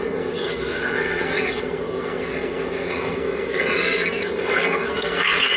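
Electric motor and geared drivetrain of an RC rock crawler whining steadily as it crawls, with a few brief higher squeals that rise and fall. A sharp knock comes about five and a half seconds in.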